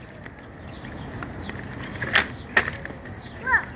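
Wheels rolling over hard pavement, a steady rumble with two sharp knocks a little over halfway through. A brief voice sound comes near the end.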